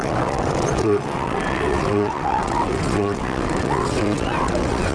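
Northern elephant seals on a breeding beach calling, pups and mothers together: several short, wavering higher cries and lower pulsed calls, some overlapping, over a steady rumble of surf.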